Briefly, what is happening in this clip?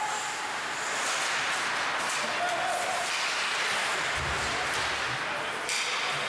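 Hockey arena din during play: spectators talking and skates on the ice, a steady wash of noise.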